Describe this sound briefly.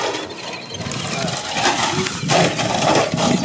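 Traxxas Slash RC short-course truck with its brushless electric motor, driven hard on loose dirt and gravel. The motor whine rises and falls in repeated bursts of throttle, and the tyres crunch and spray the dirt, loudest in a few surges.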